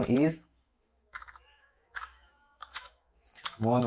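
Computer keyboard being typed on: a few scattered, separate keystrokes between about one and three seconds in, with short bits of speech at the start and end.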